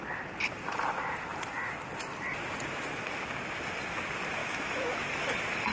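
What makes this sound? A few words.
animal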